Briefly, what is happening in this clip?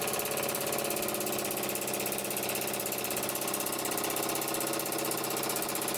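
Homemade oscillating engine running fast and steady on compressed air while driving a small electricity generator, a rapid even mechanical chatter with air exhaust.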